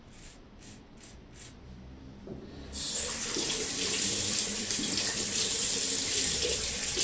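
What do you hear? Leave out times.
Mühle R41 safety razor scraping through lathered beard stubble in short, quiet strokes.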